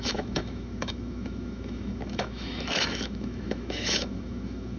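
Cutting the tape seal on a cardboard product box: a few light clicks and scrapes, one sharp snip about three seconds in, and a short scraping rasp a second later.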